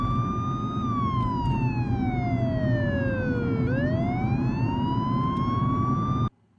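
Police car siren wailing, its pitch falling slowly and then rising again, over the low rumble of the car on the road; both cut off suddenly near the end.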